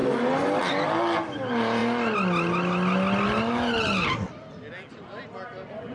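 Dodge Charger launching from the drag-strip starting line and accelerating away. The engine note dips in pitch, holds low, then climbs again, and the sound drops away sharply about four and a half seconds in.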